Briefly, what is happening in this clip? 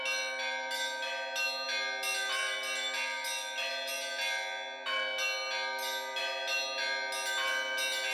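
Russian church bells rung by a bell-ringer in a continuous evening peal, heard close up in the belfry: small bells struck in rapid patterns over the steady ringing of larger bells.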